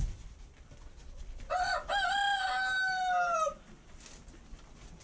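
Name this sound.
rooster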